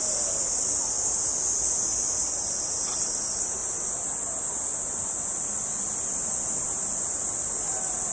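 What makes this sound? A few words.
insects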